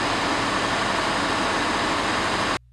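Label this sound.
ambient noise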